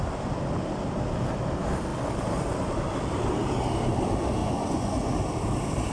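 Muddy flash-flood torrent rushing down a mountain valley channel, a steady deep rushing noise.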